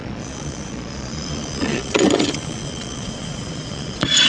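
Soldering torch being lit with a flint striker: a brief clatter about two seconds in, then a sharp snap of the striker near the end, and the torch flame's steady hiss starts at once.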